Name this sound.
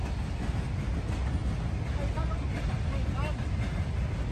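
train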